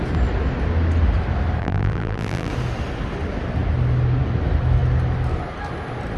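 Street traffic: engines of passing vehicles rumbling, swelling and fading, with a short hiss about two and a half seconds in.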